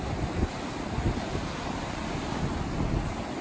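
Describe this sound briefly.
Surf from small waves breaking and washing up a flat sandy beach: a steady, unbroken sea hiss, with wind buffeting the microphone and adding low rumbling.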